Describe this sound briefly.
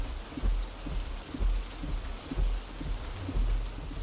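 Heavy rain beating on a car's windshield during a storm.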